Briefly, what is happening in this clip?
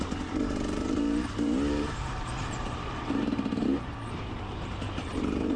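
300 cc fuel-injected two-stroke dirt bike engine being revved in about six short bursts of throttle, each rising and falling in pitch, over a steady low engine drone.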